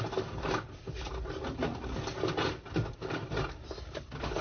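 Irregular clicks, light knocks and rustling from things being handled close to the phone's microphone.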